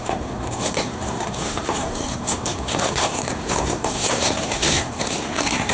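Scissors cutting through a folded sheet of paper: a run of short, irregular snips, with one sharp click about three seconds in.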